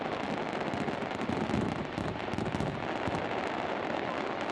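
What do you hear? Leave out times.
Aerial fireworks bursting in a dense barrage: a continuous rapid crackle of many small bangs.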